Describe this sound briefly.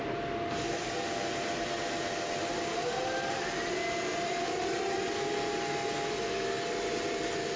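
Hardinge GX 600 vertical machining centre running through an automatic tool change. A steady machine hiss and hum runs throughout, with motor whines falling in pitch early on and rising again later.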